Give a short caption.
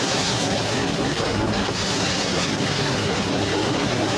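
Heavy wind rushing over a helmet-mounted microphone on a moving motorcycle, with the engine running underneath.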